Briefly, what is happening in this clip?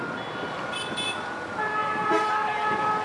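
A siren: first a noisy stretch like wind on a microphone.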